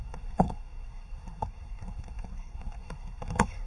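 Irregular light clicks and taps with a few sharper knocks, the loudest near the end: metal abseiling gear (descender ring and carabiner on the rope) knocking about, and shoes against a concrete wall during an abseil descent.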